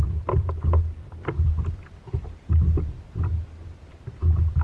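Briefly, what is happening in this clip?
Small waves slapping and lapping against the hull of a sit-on-top kayak in irregular low thuds.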